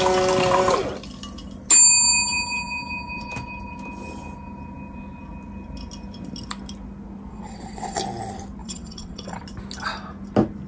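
The robotic bartender's 12 V peristaltic pumps and cup agitator whir as liquid runs into a glass measuring cup, and stop about half a second in. Soon after, the glass cup is struck once and rings with a clear ping that fades over several seconds. Light handling clicks follow, then a sharp knock near the end.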